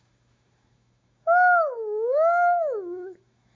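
A toddler's single long, wavering vocal sound, a pretend race-car noise: it starts about one and a half seconds in, its pitch dips, rises again and then falls away, lasting almost two seconds.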